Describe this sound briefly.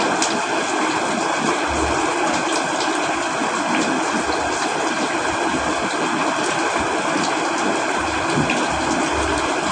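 Steady rain falling, a continuous even hiss with faint scattered ticks.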